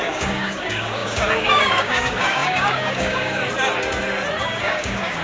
Block Party Binaural
Recording of a block party in New Orleans on Bastille Day 2017. There's a large crowd and a band playing to the left.
band, chatter, outdoor, people